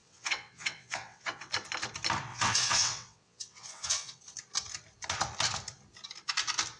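Metal cake server and knife scraping and clicking against a metal baking tray while cutting and lifting crisp baked kunafa, in several bursts of rapid clicks with short pauses between.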